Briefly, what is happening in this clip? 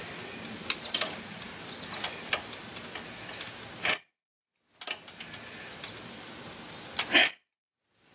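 Scattered clicks, taps and small metal rattles of hands working on a lawn mower's engine parts, with no engine running, over a steady background hiss and a thin high steady tone.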